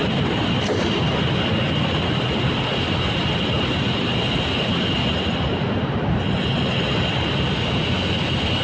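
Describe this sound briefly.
A steady mechanical drone with a hiss over it, and a few sharp knocks as metal-edged road cases are loaded into the back of a van.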